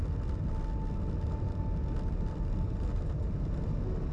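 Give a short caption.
Jet airliner cabin noise as the aircraft rolls along the ground: a loud, steady low rumble of the engines and wheels, heard from a seat over the wing.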